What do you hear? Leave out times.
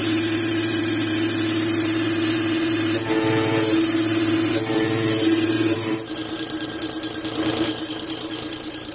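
Genco diesel injection-pump test bench driving a VE rotary injection pump, running steadily with a high hiss from the test nozzles spraying into the measuring glasses.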